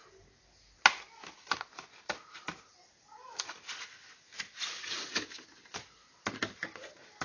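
Clear plastic blister pack crackling and snapping as it is pulled away from the card backing of a brazing blow torch. There are irregular sharp clicks throughout, the loudest about half a second in.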